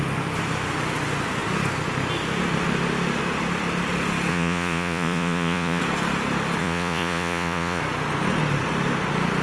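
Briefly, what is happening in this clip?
Honda CB300R motorcycle's single-cylinder engine running under way.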